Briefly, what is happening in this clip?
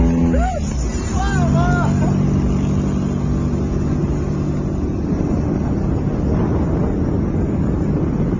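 A moving vehicle's steady low rumble of engine and road noise, with wind hiss on the microphone.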